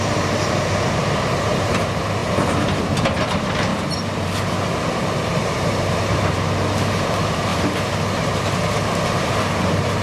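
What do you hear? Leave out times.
Case tracked excavator's diesel engine running under load as its bucket tears into a building, with cracking, splintering wood and crashing debris.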